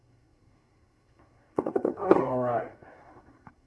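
A man's short wordless vocal sound, falling in pitch, a little before the middle, just after a few sharp clicks; a single soft click follows near the end.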